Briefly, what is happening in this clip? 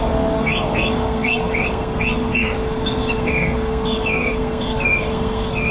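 Small birds chirping, a quick series of short, sharp notes repeated over and over with brief trills, over a steady low hum.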